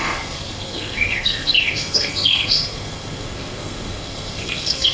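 Birds chirping: two runs of quick, short, falling chirps, one about a second in and another starting near the end.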